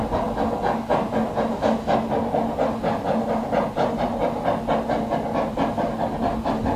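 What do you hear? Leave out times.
Ffestiniog Railway narrow-gauge steam locomotive working a train away.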